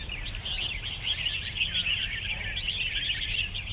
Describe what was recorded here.
Excerpts from a walk along Jl Kebun Sultan and Jl Sri Cemerlang to the park where weekly Bird Singing Contests are held